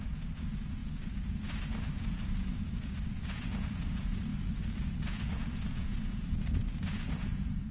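Low steady rumble under a hissing noise that swells four times, about every two seconds.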